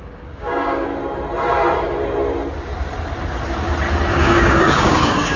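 Amtrak ACS-64 electric locomotive sounding its horn in two blasts about a second in, then the rushing rumble of the train growing louder as it closes in and passes.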